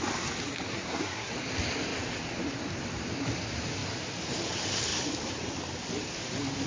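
Sea waves washing and splashing against a rocky shore platform, with wind rumbling on the microphone and a couple of brief thumps.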